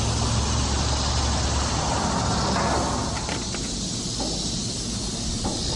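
Light knocks and a scrape of a stone block being bedded on mortar and pressed level under a spirit level, a few faint taps in the second half, over a steady low hum.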